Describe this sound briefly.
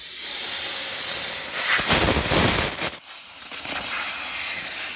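Compressed air hissing out of an Iwata OFP-06 portable reciprocating air compressor as its air is released.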